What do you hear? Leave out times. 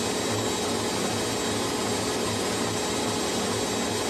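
Whirlpool AWS 71200 front-loading washing machine in its 1200 rpm final spin: a steady motor whine and drum hum.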